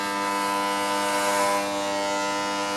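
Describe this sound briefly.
Corded electric hair clippers buzzing steadily as they shave a man's head down to stubble.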